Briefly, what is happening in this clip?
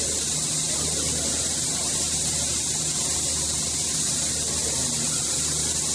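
Steady, even machinery noise: a loud hiss with a low hum underneath, unchanged throughout.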